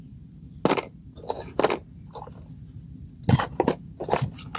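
Dry, crumbly plant material crackling and crunching as hands crumble and sprinkle it into a box: a run of short, sharp, irregular crackles, most frequent in the second half.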